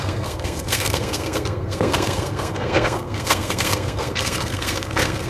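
Dry red dirt blocks handled and crumbled by hand into loose powdery soil: soft gritty crunching and rustling with a few small clicks, and one sharp knock a little over one and a half seconds in.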